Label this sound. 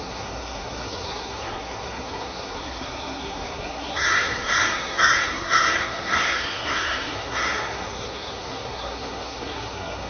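animal call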